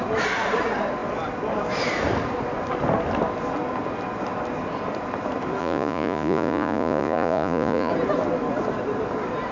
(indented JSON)
{
  "title": "SM Novella railway station, Firenze, Italy - off the train",
  "date": "2012-10-30 08:40:00",
  "description": "traing arriving at the station, jumping off and walking though the crowded station till the exit.",
  "latitude": "43.78",
  "longitude": "11.25",
  "altitude": "51",
  "timezone": "Europe/Rome"
}